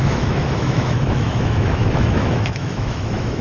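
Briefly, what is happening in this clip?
Wind rushing over a helmet-mounted action camera's microphone as a rider speeds down a long steel-cable zip line, with a steady high whine from the trolley running on the cable.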